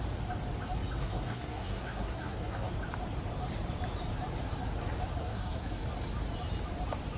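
Outdoor ambience with a steady low rumble, over which a bird calls in a run of short, evenly repeated notes, a few a second.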